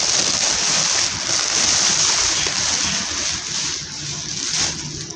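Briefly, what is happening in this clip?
Rustling of shiny plastic gift wrap being handled: a continuous hissy rustle with a few short breaks.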